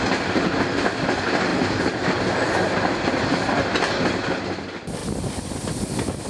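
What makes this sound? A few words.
train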